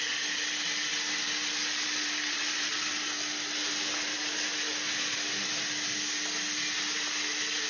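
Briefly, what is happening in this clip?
Plarail toy train of the E653 series whirring along plastic track, its small battery motor and gears giving a steady high whir over a constant low hum.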